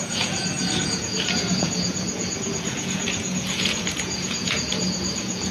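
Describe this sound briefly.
Insects chirping steadily and faintly in a high, fine pulse. A few short sharp clicks and rustles come from hands working a carcass on a plastic tarp.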